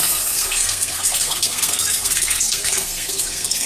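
A thin stream of water falling into an aquaponics fish tank, splashing steadily on the water surface: the system's recirculated water returning to the tank.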